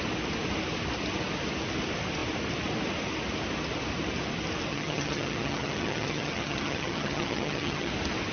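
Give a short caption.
Steady, even rush of flowing water from a small mountain-stream waterfall.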